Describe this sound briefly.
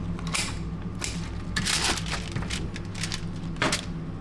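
Scattered clicks and knocks of kitchen work, utensils and metal cookware being handled, over a steady low hum of kitchen equipment.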